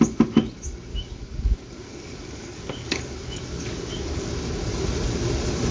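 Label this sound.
frying pan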